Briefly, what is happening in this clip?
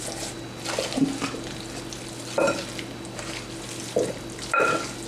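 Hands working seasoned raw chicken drumsticks in a ceramic bowl: soft wet squishing and rubbing, with scattered knocks of the pieces against the bowl.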